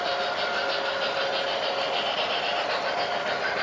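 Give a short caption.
Three-rail model trains running on a large layout.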